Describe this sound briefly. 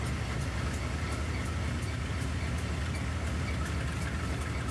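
Diesel locomotive engine running loudly and steadily, heard from the cab while shunting ballast wagons.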